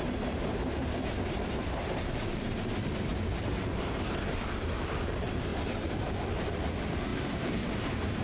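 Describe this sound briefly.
Freight cars of a long mixed train (autoracks, a centerbeam lumber car, tank cars) rolling past: a steady rumble of steel wheels on the rails.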